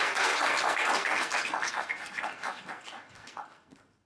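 Audience applauding at the end of a talk, loudest at first and dying away toward the end.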